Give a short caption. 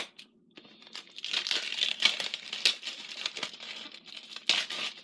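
Plastic shrink wrap on a sealed VHS tape being torn open and peeled off, crinkling and crackling. There are scattered sharp crackles.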